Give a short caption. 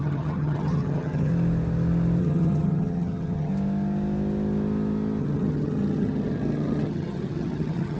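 2002 R50 Mini Cooper's 1.6-litre four-cylinder engine under hard track driving, heard from inside the cabin. The engine note climbs and falls through the corners and steps abruptly in pitch a few times, over steady road rumble.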